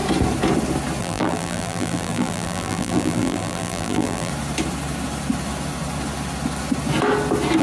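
Scattered small clicks and knocks of a metal lever-type spindle lock and its bolt being handled and fitted against a lathe headstock, the sharpest knock about seven seconds in. A steady low hum lies underneath.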